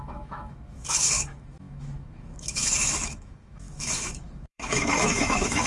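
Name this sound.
spoon stirring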